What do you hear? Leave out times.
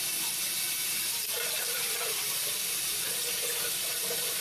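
Tap water running in a thin stream into a washbasin and down the drain, its sound changing as a cat paws at the stream.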